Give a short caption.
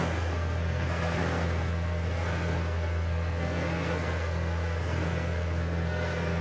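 Small harbour tug's diesel engine running with a steady low drone while it drags a mud harrow along the riverbed.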